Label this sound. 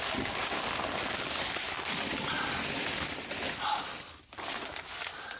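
plastic sheeting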